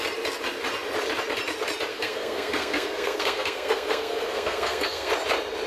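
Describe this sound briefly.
Steam locomotive hauling a passenger train, its running noise swelling steadily as it approaches and passes.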